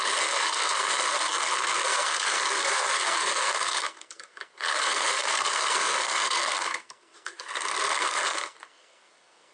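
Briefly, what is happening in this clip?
Hand-cranked drum carder turning.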